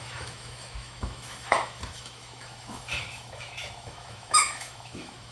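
Shiba Inu puppies giving a few short, high squeaks while play-fighting, the two loudest in the second half, with small scuffling sounds in between.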